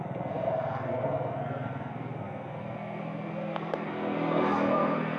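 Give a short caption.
A motor vehicle's engine running.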